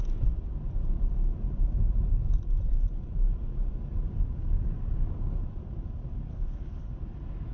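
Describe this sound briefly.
Low, steady rumble of a car's engine and tyres while driving, heard from inside the cabin.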